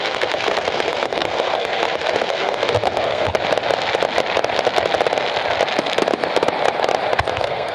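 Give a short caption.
Aerial fireworks bursting in a rapid barrage: a dense, unbroken crackle of many small pops and bangs.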